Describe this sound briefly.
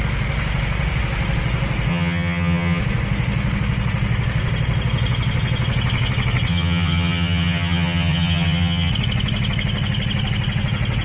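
Diesel engines of decorated trucks idling, a steady low rumble that holds even throughout.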